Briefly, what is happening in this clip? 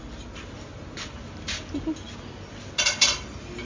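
Kitchen clatter as food is prepared at a counter.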